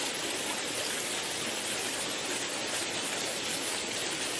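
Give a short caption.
Waterfall: a steady, unbroken rush of falling water, an even hiss with no distinct splashes or changes.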